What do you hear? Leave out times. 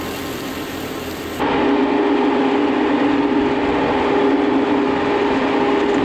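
A TYM compact tractor's diesel engine running under load, pulling a RhinoAg TS10 flexwing rotary cutter through tall Johnson grass: a steady machine drone with a constant hum from the cutter. The sound jumps abruptly in level and tone several times as the shots cut between camera positions.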